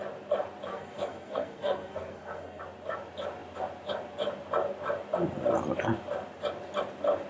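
Computer keyboard typing: quick, uneven key clicks a few per second, with a short murmur about five and a half seconds in.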